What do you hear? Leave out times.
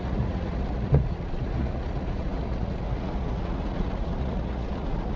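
Steady rain noise heard from inside a car during a downpour.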